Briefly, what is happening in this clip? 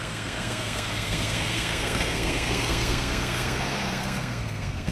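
A motor vehicle's engine passing by.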